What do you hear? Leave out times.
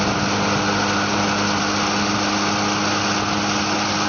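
Tractor engine and the PTO-driven New Holland 1442 Discbine disc mower-conditioner running in a steady mechanical drone.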